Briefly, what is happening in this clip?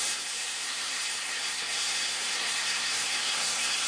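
Sanding a spinning wooden workpiece on a wood lathe: a steady hissing rub of abrasive on the turning wood, with the lathe running.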